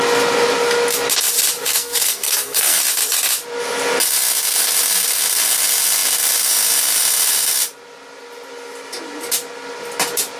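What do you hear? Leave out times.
Arc welding with a wire-feed (MIG) torch on thin sheet steel.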